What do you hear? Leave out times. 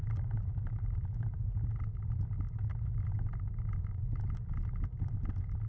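Bicycle rolling slowly uphill over a cobblestone road, heard through a camera mounted on the bike: a steady low rumble with constant fine rattling clicks from the cobbles shaking the bike and mount.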